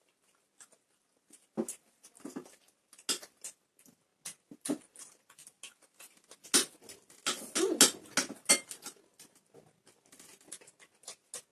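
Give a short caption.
Close-up eating sounds: irregular wet smacks and clicks from chewing and lips, with naan being torn by hand.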